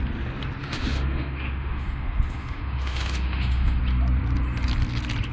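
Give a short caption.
Scattered light clicks and scrapes of handling as a tape measure is worked across asphalt roof shingles, over a steady low hum.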